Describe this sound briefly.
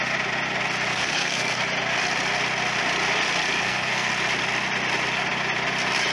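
Walk-behind mini corn harvester's small engine running steadily under load, with the crackling noise of maize stalks and ears going through the picking head.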